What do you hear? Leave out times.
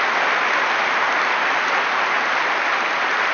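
A large conference-hall audience applauding.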